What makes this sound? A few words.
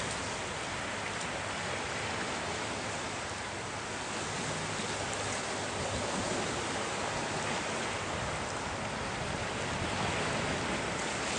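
waves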